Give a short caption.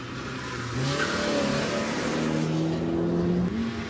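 Racing car engine accelerating hard through the gears. Its pitch climbs, breaks off at each gear change, and climbs again.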